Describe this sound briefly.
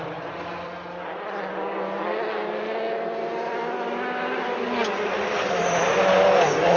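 2017 Ford Fiesta WRC rally cars' 1.6-litre turbocharged four-cylinder engines driven hard past the microphone over several passes, the engine note rising and falling again and again.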